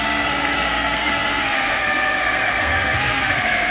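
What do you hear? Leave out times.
Cordless drill spinning a rubber caramel (eraser) wheel against a chrome handlebar to strip off a sticker.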